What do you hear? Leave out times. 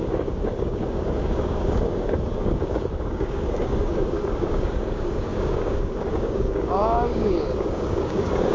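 Wind rushing over the camera microphone, with road noise, while riding along a street.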